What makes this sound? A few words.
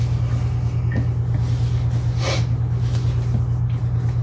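hum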